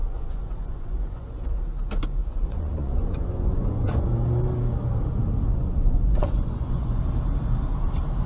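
Car engine and road noise heard from inside the cabin through a dashcam, the engine note rising as the car pulls away about two and a half seconds in. A few light clicks, then a sharper knock about two-thirds of the way through as an SUV crashes into a traffic-light pole ahead.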